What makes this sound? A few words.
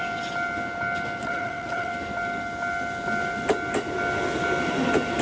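train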